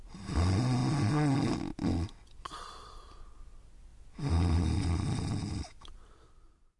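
Snoring: two long snores about four seconds apart, with fainter breathing between them, then a short click near the end.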